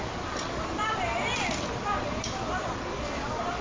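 Voices talking in the background while a knife cuts through a stingray's flesh and cartilage, giving a few sharp clicks.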